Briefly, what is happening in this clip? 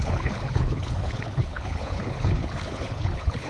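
River water rushing and splashing against a kayak's hull as it runs fast current, with wind buffeting the camera's microphone in a steady low rumble.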